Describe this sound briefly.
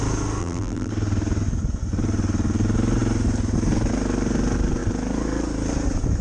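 Off-road motorcycle engines on rough dirt trails, heard from the rider's position, revving up and easing off over and over as the throttle is worked, with brief drops in engine sound between bursts.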